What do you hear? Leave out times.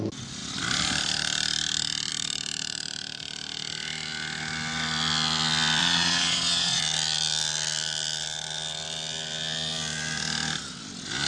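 Small mini dirt bike engine running at a steady part throttle.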